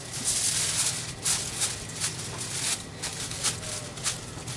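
Aluminium foil crinkling and rustling in irregular bursts as barbecue ribs are double-wrapped, over a steady low hum.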